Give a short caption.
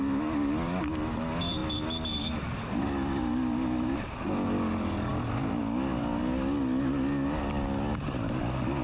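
Enduro motorcycle engine under hard riding, revving up and dropping back over and over as the rider works the throttle and gears, with no pause.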